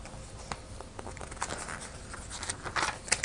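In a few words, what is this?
book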